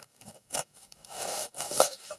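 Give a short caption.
Cardboard box being opened by hand and folded inflatable plastic armbands pulled out: scattered crinkles, taps and crackles of the packaging and armbands being handled.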